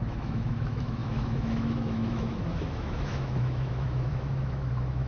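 A boat motor running slowly, a steady low hum that drops in pitch about two to three seconds in, with wind and water noise.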